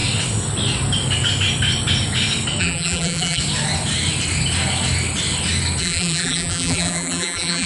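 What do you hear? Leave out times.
A chorus of insects trilling in a steady, high-pitched tone, with many short chirps scattered over it.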